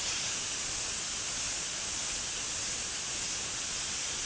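Snap-on Venturi air blow gun blasting compressed air at full flow: a very loud, steady, high hiss that starts sharply just after the start.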